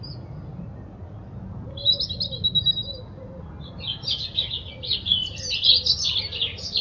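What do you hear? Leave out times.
Birdsong: short phrases of quick chirps and trills, starting and stopping with pauses between them, over a faint steady low background noise.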